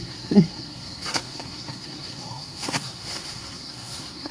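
A steady high-pitched insect drone from a cricket-like chorus. Two brief vocal sounds come in the first second, with a few faint clicks later.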